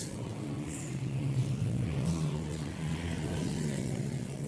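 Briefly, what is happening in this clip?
Road traffic.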